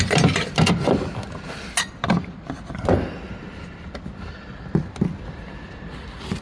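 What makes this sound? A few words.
car parts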